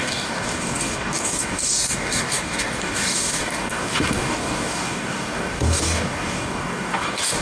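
Plastic wash bottle squeezed, squirting water onto the opened crayfish in a few faint short hisses, then three knocks as it is handled, the middle one a dull thump.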